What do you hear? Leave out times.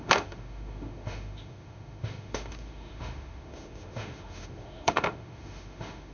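Scattered sharp clicks and knocks of a kitchen knife and a puffer fish being handled on a cutting board while the fish is skinned.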